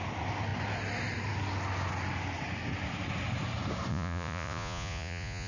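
Highway traffic below: a steady rush of tyre and engine noise with a low hum, swelling through the middle and easing near the end. A brief low thump about four seconds in.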